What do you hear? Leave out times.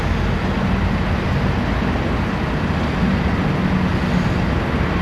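Steady low rumble of road traffic and vehicle engines.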